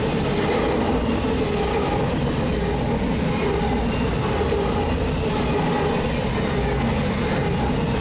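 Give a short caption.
Double-stack intermodal freight train rolling past close by, a steady loud rumble of wheels on rail with a steady humming tone over it, heard from inside a vehicle through the closed window.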